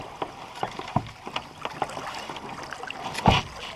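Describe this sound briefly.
Canoe paddle strokes on calm river water: irregular splashes, swirls and drips as the canoe is paddled along.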